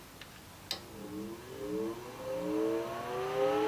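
A sharp click about a second in, then the fan of a 700-watt electric enclosure heater spinning up. Its whine wavers at first, then rises steadily in pitch and grows louder as the fan gathers speed: a very weird sounding heater.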